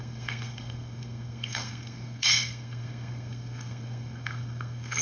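A few small clicks as the metal emergency key blade is slid back into a GM key fob (C7 Corvette type), with one sharp snap about two and a half seconds in.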